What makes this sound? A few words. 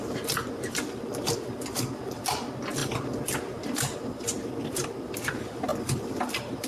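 slime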